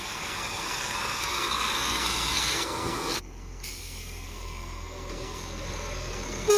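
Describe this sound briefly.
Lorries with diesel engines running and driving past, a deep rumble that swells and fades across several spliced clips.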